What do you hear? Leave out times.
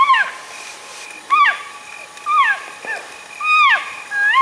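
Cow elk mewing.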